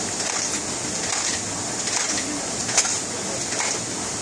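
Concept2 indoor rower's air-resistance flywheel whirring steadily under hard rowing, with a sharp click about three seconds in.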